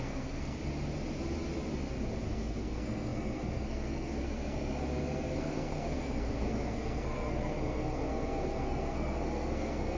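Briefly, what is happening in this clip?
Scania K320UA bus's diesel engine running steadily at a low, even note.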